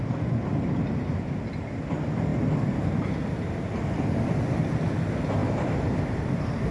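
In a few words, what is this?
train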